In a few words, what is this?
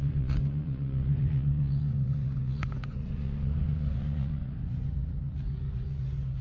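PVC pipe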